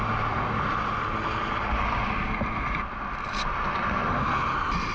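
Honda CBR1000RR SP1's inline-four engine idling steadily with the bike standing still, under a steady rush of wind noise on the microphone.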